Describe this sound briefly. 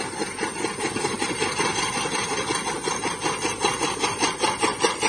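Old camel-driven chaff cutter running, its blade wheel and drive clacking in a fast, even rhythm as green fodder is chopped.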